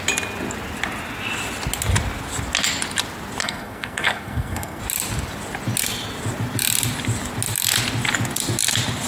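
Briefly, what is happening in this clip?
Irregular small metallic clicks and scrapes as the oil filter cover nuts on a Royal Enfield Classic 350 engine are unscrewed and handled.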